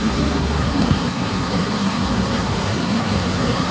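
Steady mechanical hum with a broad hiss over it, like a motor or fan running continuously.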